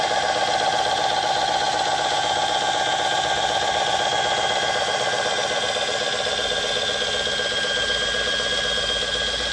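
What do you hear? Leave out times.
Simulated diesel truck engine from a 1/14-scale RC truck's sound unit, running steadily through a small speaker with a ringing tone on top.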